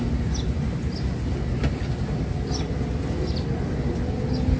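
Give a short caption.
Outdoor ambience.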